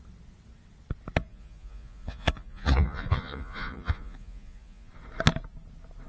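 Sharp knocks and clatter in a small aluminum boat, scattered irregularly with a busier cluster about two and a half seconds in, over a steady low rumble.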